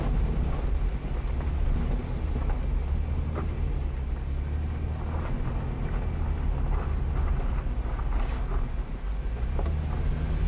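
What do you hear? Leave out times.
Jeep driving slowly on a rocky dirt road: the engine runs steadily under tyre and gravel noise, with a few knocks from the stones. Wind buffets the hood-mounted microphone.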